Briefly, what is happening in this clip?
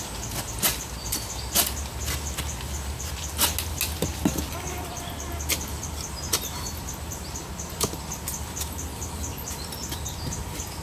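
Insects chirping steadily in the forest, with scattered sharp knocks and taps from wooden poles and hand tools being handled during digging work.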